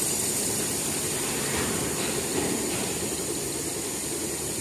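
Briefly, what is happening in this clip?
Toilet paper converting line machinery.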